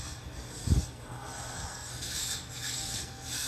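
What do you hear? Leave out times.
Tokyo Metro 02 series subway train pulling into the platform and slowing to a stop.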